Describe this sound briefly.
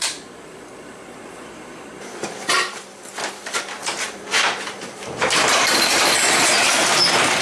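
A couple of clicks from a light fixture's pull-chain switch. Scattered knocks follow.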